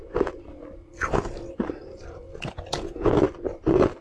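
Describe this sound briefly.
Ice being bitten and chewed, a rapid, continuous crunching and crackling of breaking ice.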